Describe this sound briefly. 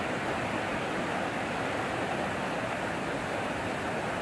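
Water pouring over a weir into churning white water, a steady, unbroken rush.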